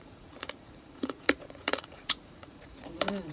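Chewing crispy pata (deep-fried pork knuckle), with a dozen or so sharp, irregular crunches from its crackling skin.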